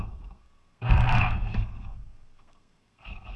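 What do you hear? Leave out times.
Battery-powered RC 4x4 truck's electric motor and gears whining as it drives through deep snow, heard from a camera mounted on the truck.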